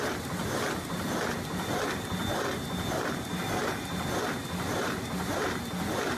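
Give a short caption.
GUR-iS PSR-900 bag-making machine running.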